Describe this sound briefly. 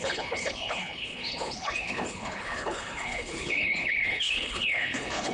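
Chickens clucking on and off, with short high chirping calls repeating over them.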